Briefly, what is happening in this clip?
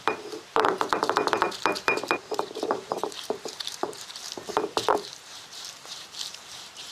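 Garlic cloves being crushed on a stone grinding slab with a stone roller.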